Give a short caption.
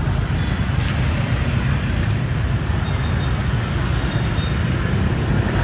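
Steady road-traffic noise with a heavy low rumble and no breaks.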